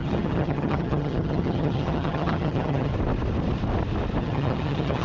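Steady wind rush on the microphone of a moving motorcycle, with the bike's engine and road noise underneath.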